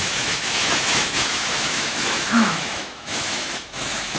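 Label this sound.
plastic sheeting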